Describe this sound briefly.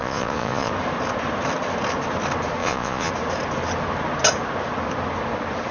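Scissors snipping through folded checked fabric in a series of faint clicks.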